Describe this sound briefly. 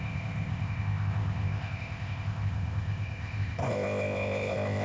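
Heavy diesel engines of John Deere tractors pulling forage wagons and of a John Deere 8800i forage harvester chopping maize, as a run of short clips.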